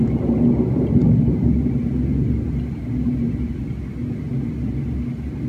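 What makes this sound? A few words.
thunder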